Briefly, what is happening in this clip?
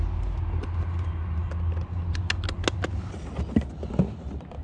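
Light clicks and knocks of objects being handled and set about.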